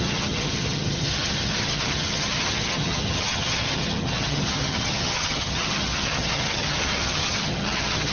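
Heavy wind-driven rain and strong wind battering a vehicle, a steady loud rush of rain on the windshield and body over a low buffeting rumble of wind. These are the rear-flank downdraft winds of a tornadic supercell.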